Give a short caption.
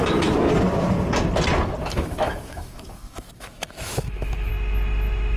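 A metal microfilm cabinet drawer being pulled open, rattling and clunking.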